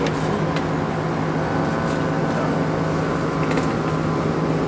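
A steady low hum with room noise, with a few faint clicks.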